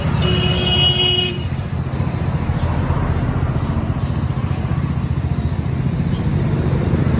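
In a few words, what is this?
vehicle horn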